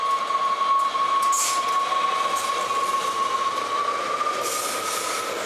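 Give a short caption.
NS Sprinter electric multiple unit pulling away from a platform: its traction motors give a high whine that rises in pitch as it picks up speed.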